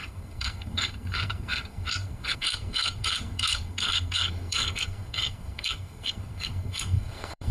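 The knurled adjusting nut of an old Swedish adjustable wrench is spun along its threaded rod, making a steady series of sharp metallic clicks, about three to four a second, that stops shortly before the end.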